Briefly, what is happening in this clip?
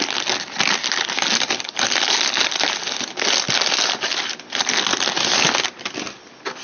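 Clear plastic wrapping crinkling and crackling as hands pull it off a small cardboard box.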